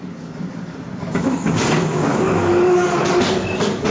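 Gerstlauer bobsled roller coaster train rolling along the track into the station, quieter at first, then a loud rushing rattle from just over a second in, with a brief squealing tone near the middle.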